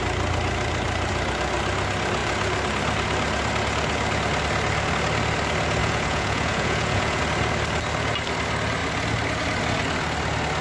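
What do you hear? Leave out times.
Ford 8N tractor's four-cylinder flathead engine idling steadily at a fast idle of around 900 rpm while its carburetor idle and throttle-stop screws are adjusted.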